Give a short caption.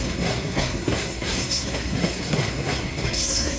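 Freight train of tank wagons rolling past, wheels clattering steadily on the rails.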